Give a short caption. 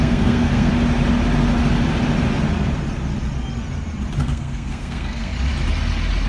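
Scania N230UB bus's five-cylinder diesel engine and running gear heard from inside the saloon while the bus drives.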